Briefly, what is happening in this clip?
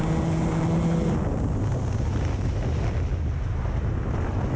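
Motocross bike engine at race pace, heard close from the bike itself, revving up and dropping back again and again, its pitch climbing in repeated sweeps as the rider accelerates out of turns and through the gears.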